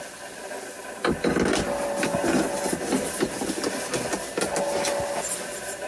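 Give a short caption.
Plastic clicks, taps and knocks of a BMW X3 dome light assembly being pressed back into the roof lining and screwed in.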